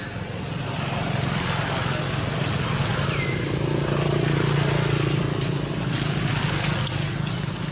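A motor vehicle's engine passing by: a low, steady hum that grows louder to a peak about halfway through, then fades.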